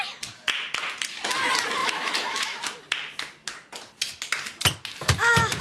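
A few children clapping their hands in quick, uneven applause.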